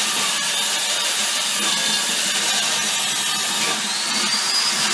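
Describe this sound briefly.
Electric drill with a step bit boring a 3/4-inch hole through an acrylic sheet. The motor whines steadily.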